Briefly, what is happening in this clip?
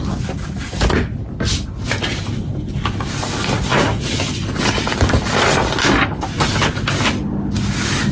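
Papers and study books being handled on a wooden desk: pages and sheets rustling, with light knocks and taps as they are moved and set down.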